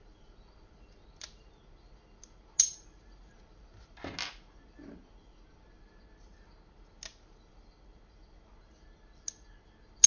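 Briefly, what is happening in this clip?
Sharp metal clicks from a stainless-steel rubber band pistol as rubber bands are stretched along the barrel and hooked onto its star-shaped rear catch.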